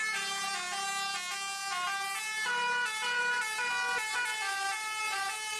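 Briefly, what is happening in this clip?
Basuri-type telolet bus horn, a set of air-horn trumpets, playing a fast tune of short notes that step up and down one after another.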